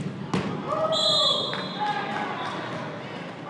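A sharp thud of a ball strike on the hard indoor court, then about a second in a short blast on a referee's whistle, with players' shouting voices around it.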